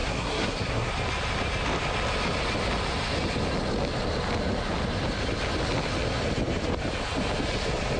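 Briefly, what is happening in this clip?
Steady wind rushing over a bike-mounted camera's microphone as a road bicycle is ridden at around 35 to 55 km/h.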